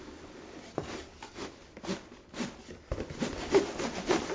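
A cardboard box of flat-packed laundry-sorter parts being handled and tipped up: rustling, with a few sharp knocks and clicks, the busiest in the last second and a half.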